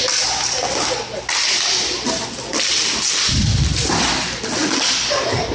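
Hockey sticks clacking against the puck and the rink floor in irregular sharp cracks, several a second at times, with a heavier dull thump about three and a half seconds in.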